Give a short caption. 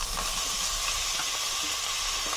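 Raw, drained julienned potato sticks sizzling steadily in hot oil in a frying pan, just after being tipped in, with a few light taps as they are stirred.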